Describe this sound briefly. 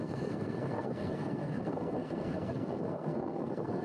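Steady rush of wind on the microphone from fast forward travel, with a thin, steady high whine running under it.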